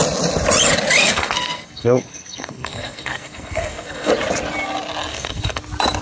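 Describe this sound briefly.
Man whistling a tune in short phrases over the electric motor whine and tyre noise of an Arrma Big Rock RC monster truck driving on tarmac. A few sharp knocks.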